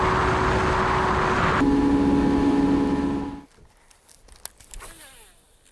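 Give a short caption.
Bass boat running at speed: the outboard motor's steady drone with wind and water rush over the hull.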